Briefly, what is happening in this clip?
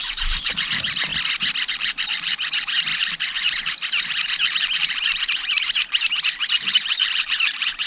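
Leiothrix nestlings begging in a continuous high, rasping chorus, a sign that an adult is at the nest with food.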